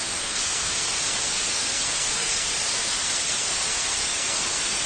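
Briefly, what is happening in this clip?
Steady hiss of an open recording microphone's noise floor, even throughout and strongest in the high frequencies, with no other distinct sound.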